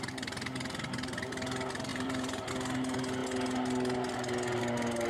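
North American Rockwell OV-10B Bronco's twin Garrett T76 turboprops running in a low display pass, growing louder as the aircraft comes overhead, with the propeller tone slowly falling in pitch.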